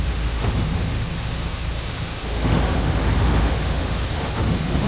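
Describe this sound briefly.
Heavy rain pouring down.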